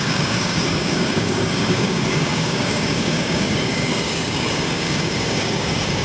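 Jet aircraft engines running on a carrier flight deck: a steady noise with a faint, high whine held throughout.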